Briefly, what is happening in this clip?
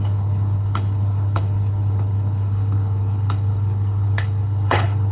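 Steady electrical hum of a glass-top electric hob heating a pan of oil.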